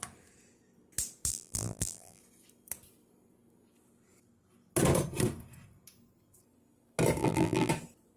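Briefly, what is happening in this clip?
Cookware being handled: metal tongs and glass pan lids clinking and clattering against pans. A single click, a quick run of four clicks.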